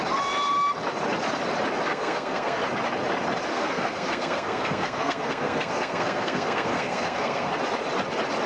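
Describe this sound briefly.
A narrow-gauge steam train's carriages running along the track, heard from an open carriage window.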